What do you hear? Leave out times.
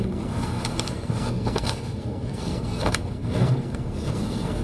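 Pen writing and paper rustling at a desk: scattered soft scratches and clicks.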